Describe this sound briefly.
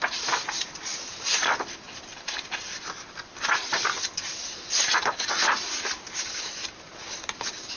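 Paper pages of a planner being turned one after another, each turn a short papery swish, several times with pauses between.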